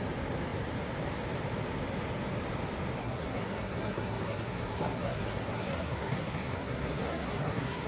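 Cumberland Falls on the Cumberland River: a steady, even rush of water pouring over the falls and through the rapids above them.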